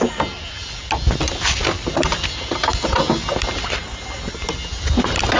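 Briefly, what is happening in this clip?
Small motorcycle being kick-started without firing: metallic clicks and knocks first.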